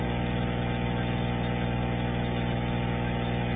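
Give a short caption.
Steady electrical hum, many even tones stacked together over a low hiss, unchanging throughout.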